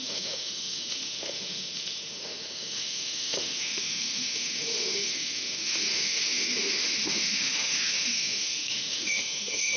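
Marinated head-on shrimp sizzling as they are laid face down on a hot charcoal grill grate. The hiss swells about three seconds in and again around six seconds, with a few light clicks near the end.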